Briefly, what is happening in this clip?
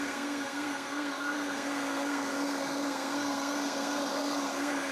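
Vitamix blender motor running steadily on high speed (10), liquefying a full jar of grapefruit, strawberry and apple into juice.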